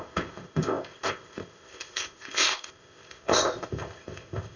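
Tools and parts being handled and moved about on a workbench: a run of light knocks and clinks, with a sharper metallic clink about three and a half seconds in.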